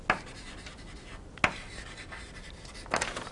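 Chalk writing on a blackboard, faint: a few sharp taps and short scratchy strokes.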